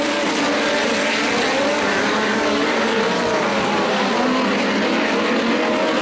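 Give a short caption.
A field of USAC midget race cars running at racing speed, several engines heard at once, their pitch wavering up and down as the cars go around the track.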